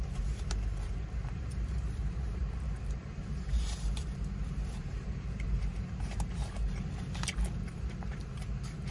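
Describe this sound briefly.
Close-up chewing and mouth sounds while eating, with scattered light clicks of a plastic fork against a styrofoam takeout box, over a steady low rumble.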